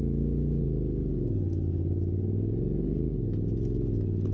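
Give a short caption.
Polaris RZR Turbo S side-by-side's engine running under way on a trail. Its pitch rises and falls over and over as the throttle is worked.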